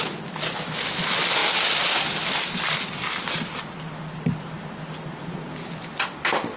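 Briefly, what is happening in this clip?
Leaves and twigs rustling and crackling in scattered sharp clicks.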